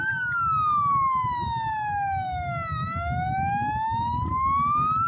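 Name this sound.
siren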